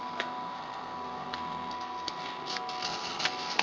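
Light clicks and scratchy rustles of embroidery threads being moved through the notches of a cardboard bracelet loom. One sharper click comes at the start and a cluster of them near the end, over a faint steady tone.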